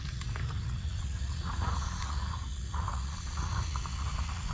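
Water from a hose splashing onto muddy live crawfish in a container, rinsing the mud off them while they are purged. Scattered small clicks come through over a steady low rumble.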